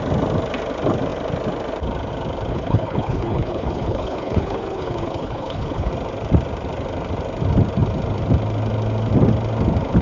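Water glugging and splashing in irregular clicks as it is poured from a collapsible plastic water container into a Mitsubishi Pajero's radiator, topping up an engine that has been running hot. A steady low engine hum comes in about two-thirds of the way through.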